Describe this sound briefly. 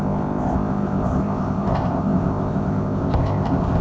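LAZ E301 trolleybus heard from inside the cabin as it pulls away and drives on.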